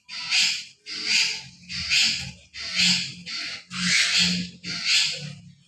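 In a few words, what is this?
songbird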